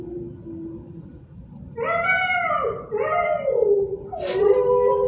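Pit bull–type dog whining in drawn-out cries that rise and fall in pitch. One falling whine comes at the start, then after a pause of about a second a run of four or five more, the last one longer. A sharp click is heard about three-quarters of the way through.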